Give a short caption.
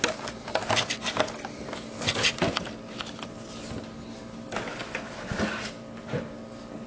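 Foil trading-card booster packs and plastic packaging being handled and set down: scattered light crinkles, clicks and taps.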